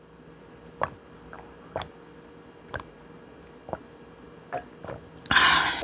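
Mouth sounds of a person eating very spicy fried noodles: short soft clicks and smacks about once a second, then a louder breathy burst lasting about half a second near the end.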